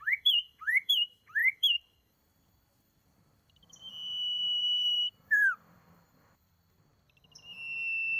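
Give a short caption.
Male common iora singing: long, level, high whistles that end in a quick downward slur, alternating with runs of three or four short notes that each slide steeply down.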